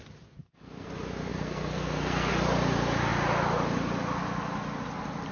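A motor vehicle passing by: engine and road noise swell about one and a half seconds in, then slowly fade away.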